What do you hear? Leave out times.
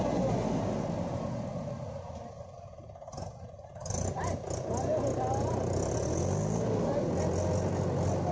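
Mahindra 475 DI tractor's diesel engine running under load as it strains to pull a sand-laden trolley out of soft ground.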